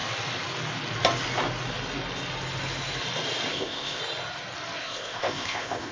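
Chicken and vegetables in sauce sizzling in a nonstick wok while a wooden spatula stirs them, with a sharp knock of the spatula against the pan about a second in and lighter knocks near the end.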